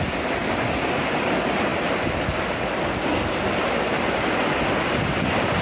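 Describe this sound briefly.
Sea water rushing and breaking in a moving ship's wake, with steady wind on the microphone.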